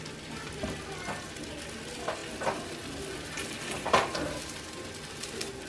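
Oil sizzling steadily in a frying pan as a masa sope fries on the stove. A few light knocks of utensils against the pan come through, the loudest a little past halfway.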